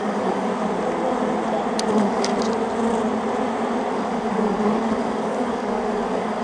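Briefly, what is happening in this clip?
A large honey bee swarm buzzing steadily, with many bees flying close to the microphone as the swarm covers and settles onto its new hive box.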